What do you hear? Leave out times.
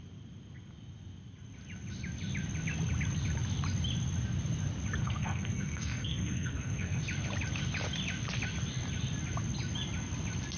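Lakeside outdoor ambience.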